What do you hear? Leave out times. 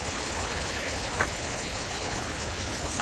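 Outdoor garden ambience.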